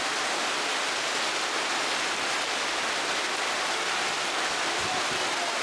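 Torrential tropical downpour, heavy rain pouring onto corrugated metal roofs in a steady, dense hiss.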